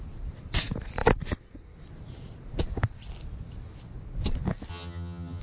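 Serrated digging trowel chopping into turf and soil to cut a plug: several sharp strikes spaced a second or more apart, over a steady low rumble of wind on the microphone.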